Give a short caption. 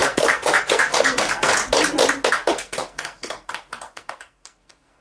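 Audience applauding.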